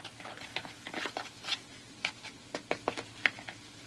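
A plastic scoop stirring a foaming powdered drink-like mix in a small plastic bowl: faint, irregular clicks and scrapes, a few each second.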